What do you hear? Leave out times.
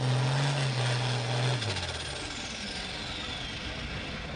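Turbocharged diesel engine of a red International Harvester pulling tractor working hard against a weight-transfer sled.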